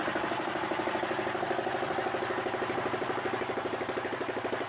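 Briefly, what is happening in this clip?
Fishing boat's engine running steadily, with a rapid, even beat of firing pulses.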